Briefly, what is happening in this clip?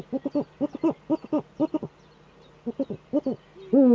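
Male Eurasian eagle-owl calling in courtship.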